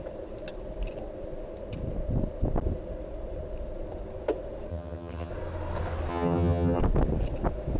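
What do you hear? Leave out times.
Wind buffeting the microphone of a handlebar-mounted camera while riding a bicycle, over a steady hum with scattered clicks and rattles from the bike.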